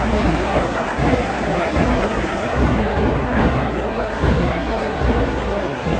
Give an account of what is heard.
11 septembre 2021 crits independencia 3
11, manifestation, independencia, septembre, crits, 3, 2021